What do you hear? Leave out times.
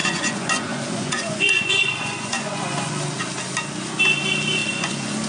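Egg omelet being chopped and stirred on a hot flat iron griddle: a metal spatula clatters and scrapes against the iron in rapid strokes over a steady sizzle.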